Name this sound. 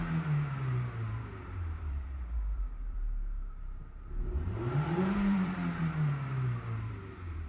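car engine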